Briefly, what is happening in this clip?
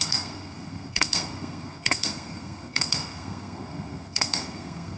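Computer mouse button clicking.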